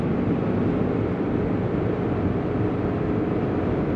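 1987 Porsche 911 Carrera 3.2's air-cooled flat-six running steadily under way, heard from inside the cabin together with road noise.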